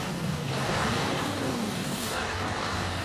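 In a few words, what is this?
truck engine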